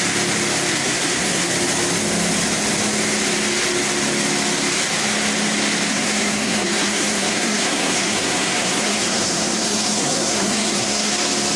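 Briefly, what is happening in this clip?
Steady machinery noise in a thermoforming plant: a continuous motor hum with a few steady tones over a broad hiss.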